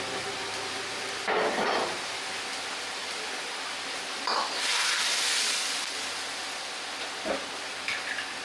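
Metal ladle knocking and scraping in a carbon-steel wok three times, about one and a half, four and a half and seven and a half seconds in, over the steady sizzle of tofu in chili sauce cooking over a high gas flame. The sizzle flares up louder for about a second after the second knock.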